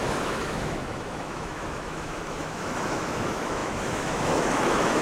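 Surf breaking and washing over the jetty's granite boulders, a steady rush of seawater that dips slightly and then swells louder near the end.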